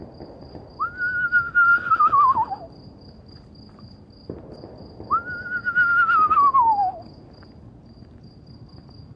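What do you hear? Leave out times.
A person whistling imitations of eastern screech owl calls.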